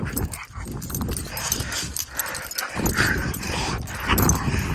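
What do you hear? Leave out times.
A Norwegian Elkhound playing right up against the phone: dog sounds close to the microphone, mixed with irregular bumps, scuffs and rubbing as its nose, fur and paws hit the phone.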